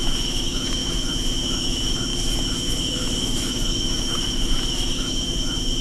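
Rainforest insect chorus: a steady high-pitched trill that holds unbroken throughout, with a soft short note repeating about twice a second and a low rumble underneath.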